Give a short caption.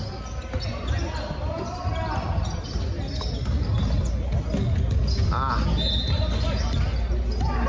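Basketball bouncing on a hardwood gym court during play, with a steady background of voices in the large hall.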